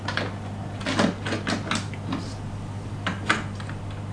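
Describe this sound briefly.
Small plastic clicks and taps from an N gauge model multiple unit's cars being handled and settled onto the track.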